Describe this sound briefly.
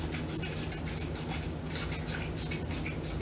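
Scissors cutting a piece of paper, a run of faint, repeated snips.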